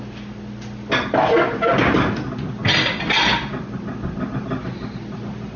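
Kitchen cupboard opened and ceramic dishes clattering as a plate is taken out: a cluster of knocks and clinks from about a second in to about three and a half seconds in, over a low steady hum.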